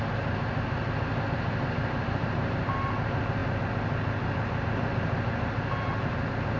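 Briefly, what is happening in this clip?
Heavy machine engine running steadily with a low hum as the swing-wheel assembly of an SW300 swing-wheel low loader closes.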